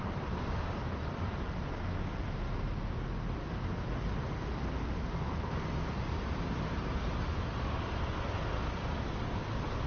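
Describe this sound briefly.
Steady city street traffic noise, a continuous low rumble of passing cars and engines.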